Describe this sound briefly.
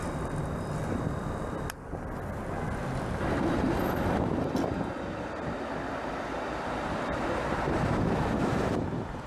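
Downtown street traffic: streetcars and cars passing on a tram-tracked street, with wind buffeting the microphone.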